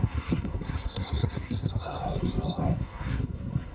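A referee's whistle blown in one steady, high-pitched blast of about two seconds, starting about a second in, signalling the play dead; spectators' voices call out over it.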